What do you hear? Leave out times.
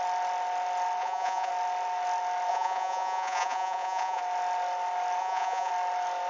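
Milling machine running.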